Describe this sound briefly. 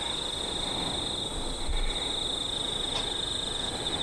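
Insects chirring steadily in a high, fast-pulsing drone.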